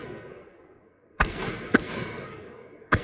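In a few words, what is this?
rifle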